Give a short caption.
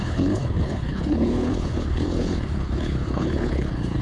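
Enduro dirt bike engine ridden hard on a trail, revving up and down over and over as the throttle is opened and closed.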